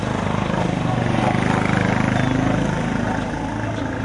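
A small vehicle engine running steadily, growing louder about two seconds in and then easing off, with voices in the background.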